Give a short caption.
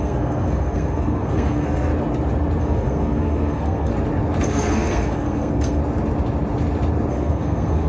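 Alexander Dennis Enviro500 MMC double-decker bus heard from inside the cabin while running: a steady rumble of engine and road noise with a constant droning note, and a few faint rattles.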